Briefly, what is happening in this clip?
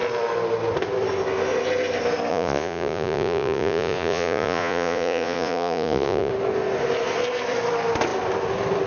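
V8 Supercars' 5-litre V8 engines racing past at high revs, one continuous engine note that rises and dips slightly as the cars lap by.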